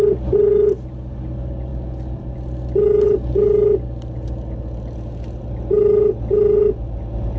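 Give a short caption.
Telephone ringback tone on a phone's speaker.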